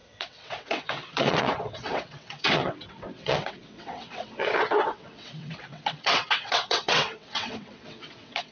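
Black bubble-wrap and plastic packaging crinkling and tearing as it is pulled open by hand, in irregular rustling bursts with sharper crackles near the end.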